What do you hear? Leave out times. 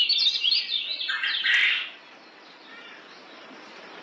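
Lombok yellow white-eye (kecial kuning, a Zosterops) singing in bouts of fast, high twittering chirps over a held whistle.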